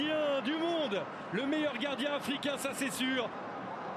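A man's voice talking in quick, rising-and-falling phrases over the steady noise of a stadium crowd. The voice stops about three and a half seconds in, leaving only the crowd noise.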